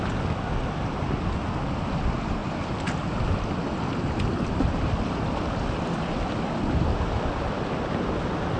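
Heavy rain falling steadily, with wind buffeting the microphone and a few sharp ticks.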